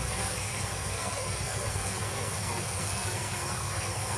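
A steady low hum with an even hiss over it, unchanging, with no distinct knocks or other events.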